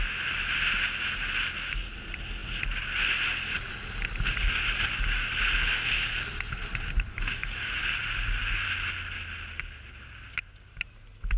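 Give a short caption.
Polaris Sportsman 850 ATV riding a gravel trail: its parallel-twin engine runs steadily under way, with tyres crunching over gravel and low thumps from bumps.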